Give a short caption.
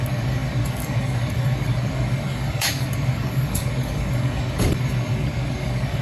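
Steady low hum of a kitchen while a pot of soup cooks on a lit gas burner, broken by four sharp clicks as seasoning containers are handled over the pot.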